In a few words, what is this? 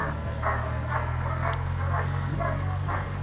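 dog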